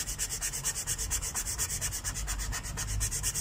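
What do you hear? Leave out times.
Sharpie permanent marker's felt tip rubbing on paper in quick short strokes while colouring in, a soft scratchy hiss, with a few brief pauses between stretches of strokes.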